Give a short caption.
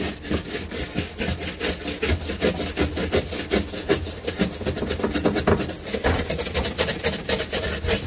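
Dish brush scrubbing the plastic wall of a refrigerator drawer, wet with spray cleaner, in rapid back-and-forth strokes to lift stuck-on grime.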